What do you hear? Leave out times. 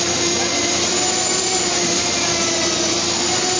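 Automated door-panel handling machine running with a steady loud mechanical hum and hiss.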